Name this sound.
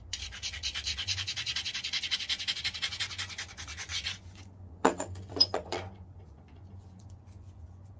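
stone abrading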